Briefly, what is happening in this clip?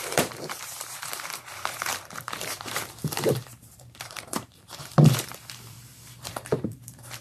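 Plastic mailer and packing tape crinkling and tearing as a heavily taped parcel is pulled open by hand, with several dull knocks as the package is handled.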